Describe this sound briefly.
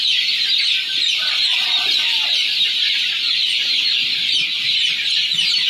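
A brood of many chicks peeping at once, a dense, unbroken high-pitched chorus of short cheeps.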